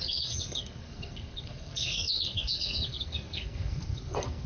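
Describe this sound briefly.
Several songbirds chirping and singing in quick, overlapping phrases.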